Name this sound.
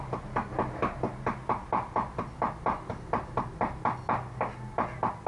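cleaver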